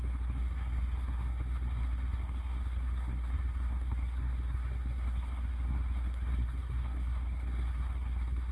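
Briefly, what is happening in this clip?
Yak-52's nine-cylinder M-14P radial engine and propeller running steadily in flight, heard from inside the closed cockpit: a constant deep drone with a hiss over it and no change in power.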